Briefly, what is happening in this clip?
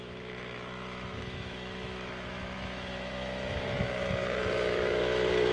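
Small engine of a motorized backpack sprayer running at a steady speed while crop spray is applied.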